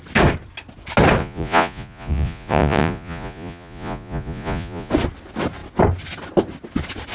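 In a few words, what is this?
furniture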